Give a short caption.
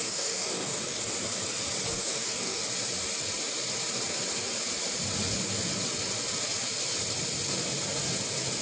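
CNC beam drilling machine's spindle drilling through a steel H-beam, a long steady machine noise overlaid by the loud hiss of the mist coolant spray at the drill bit.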